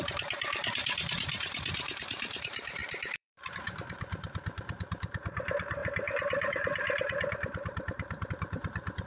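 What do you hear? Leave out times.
Peter diesel engine running steadily under load, a rapid even beat of firing strokes, belt-driving a centrifugal water pump.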